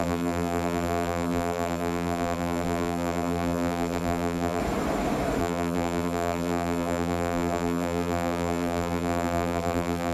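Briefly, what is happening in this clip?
Steady cabin noise inside a Boeing 717 in flight: an even roar of airflow and its rear-mounted Rolls-Royce BR715 turbofans.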